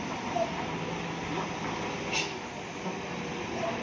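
Hino diesel dump truck crawling round a steep hairpin, its engine running under load amid wet-road and traffic noise, with a short sharp hiss of air about two and a half seconds in.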